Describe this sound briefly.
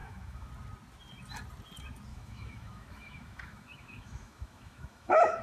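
Dog barking.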